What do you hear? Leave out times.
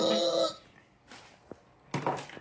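A young man laughing.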